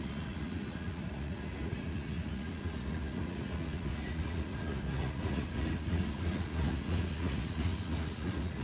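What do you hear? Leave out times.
Norfolk Southern coal hopper cars rolling past close by: a steady rumble and clatter of steel wheels on the rails.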